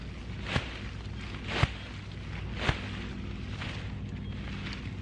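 A hibiscus plant's root ball being shaken and knocked about to loosen the old soil from its roots: rustling of leaves and crumbling soil with three dull thumps about a second apart.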